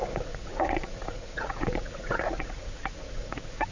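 Underwater sound picked up by a submerged camera: a muffled, steady low rumble of water with irregular short clicks and gurgles scattered through it.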